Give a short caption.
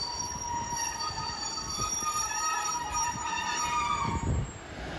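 GWR Class 150 diesel multiple unit pulling out and drawing away.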